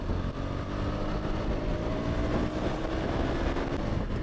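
KTM Duke motorcycle's single-cylinder engine pulling under way, its note rising slowly for about three seconds, with heavy wind rumble on the microphone.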